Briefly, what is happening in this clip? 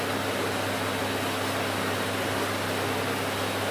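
Steady electric motor hum with a constant rush of moving air, unchanging throughout.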